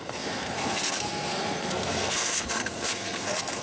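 Steel horizontal bar creaking and rattling under a gymnast's giant swings, coming in repeated surges, over steady arena crowd noise.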